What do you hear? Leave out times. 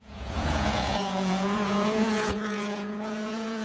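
Ford Puma Rally1 rally car's 1.6-litre turbocharged four-cylinder engine, driven hard on a tarmac road: revs rise and fall through gearchanges over several passes.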